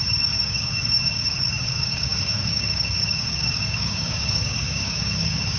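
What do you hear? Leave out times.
Insects droning.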